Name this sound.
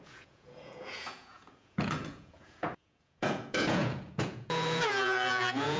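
power tool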